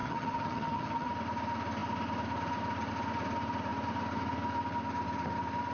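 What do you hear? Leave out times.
A machine running steadily, a constant hum with a high whining tone that does not change.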